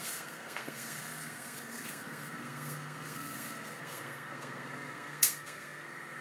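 A steady background hum, with a few sharp clicks and knocks as a steel pot is handled and set down on a gas stove, one near the start and three more toward the end.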